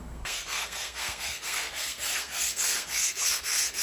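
Hand sanding a plywood panel with sandpaper on a sanding block, stroked back and forth about three times a second, starting about half a second in.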